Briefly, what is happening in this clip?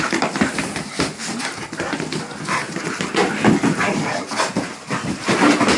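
Dogs wrestling in play, with paws scrabbling and scuffling on the rug and short dog vocal sounds mixed in.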